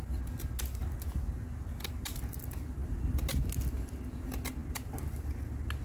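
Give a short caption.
Kubey 269 knife's flat-ground blade shaving a wooden stick in short, irregular strokes, each cut a sharp crisp scrape. A steady low rumble runs underneath.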